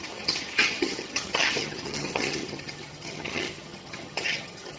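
Feet scuffing on rough concrete in irregular strokes, about one or two a second, from a toddler pushing a plastic ride-on toy car along.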